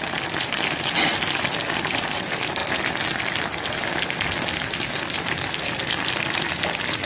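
Sauce of a beef and vegetable tajine bubbling and sizzling steadily in the clay tajine dish, a continuous soft crackle.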